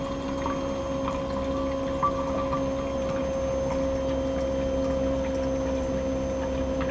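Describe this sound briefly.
Fuel pump running steadily under a pressure of about 7 atmospheres with a humming whine, while fuel runs into a bottle.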